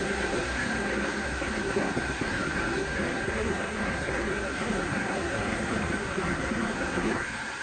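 Electric hoist motor running steadily as it lowers a large artificial marble slab, a mechanical hum with a low rumble and a steady whine. The rumble cuts off about seven seconds in as the hoist stops, leaving a steady machine hum.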